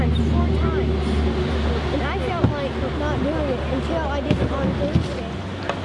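A child talking, with the steady rush of river water and a low hum behind, the hum fading about five seconds in.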